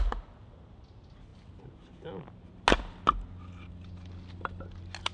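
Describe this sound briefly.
Hatchet chopping and splitting a log on a wooden chopping block.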